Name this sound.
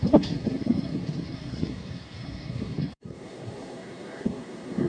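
wind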